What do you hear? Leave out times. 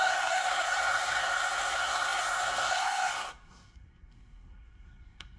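Wild Badger 40V brushless battery chainsaw cutting through a fallen pine branch in three runs, with short pauses between them. Its high electric motor whine shifts and dips in pitch as the chain bites into the wood.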